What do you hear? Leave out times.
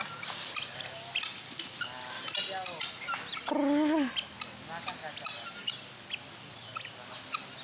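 A mixed flock of guineafowl and peafowl calling.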